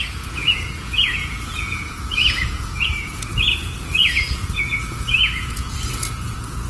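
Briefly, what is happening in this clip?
A steady, even hum from a chorus of Brood X periodical cicadas.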